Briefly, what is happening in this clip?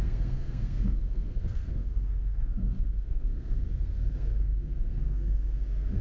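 Double-decker bus on the move, heard from on board: a steady low rumble of engine and road noise.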